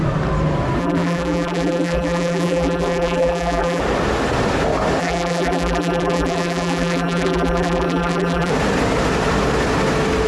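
Steady rushing rumble of a log flume boat on the move through the ride's channel.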